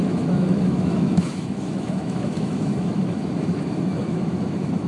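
Airbus A340-600 on its takeoff roll, heard from a cabin seat over the wing: the steady low rumble of its four Rolls-Royce Trent 500 engines at takeoff power, mixed with runway noise. A single thump comes about one and a half seconds in, after which the noise is a little quieter.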